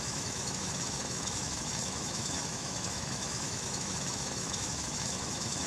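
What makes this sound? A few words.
steam jet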